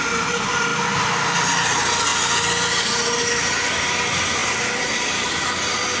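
Night city street traffic: a steady din of vehicles on the road, with an auto-rickshaw's small engine driving past.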